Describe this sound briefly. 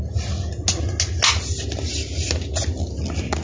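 Handling noise from a phone being moved about in the hand: a run of clicks and rubbing against the microphone.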